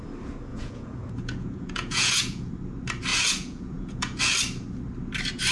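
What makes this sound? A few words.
knife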